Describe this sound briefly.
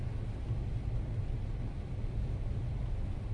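Steady low rumble of a car driving on a wet highway, heard from inside the cabin: tyre and road noise over the running engine.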